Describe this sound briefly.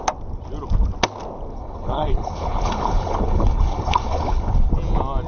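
Wind on the microphone and choppy sea water slapping and rushing along the hull of a small layout boat, with several sharp knocks against the boat.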